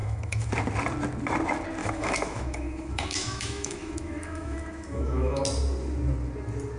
foodgallery-convivio 2
opening a wine bottle
#foodgallery
MAR, Italia